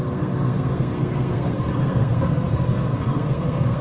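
Pit Boss 1150PS pellet smoker running, a steady low mechanical hum with faint steady whine tones from its draft fan.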